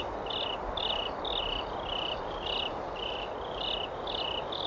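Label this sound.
cricket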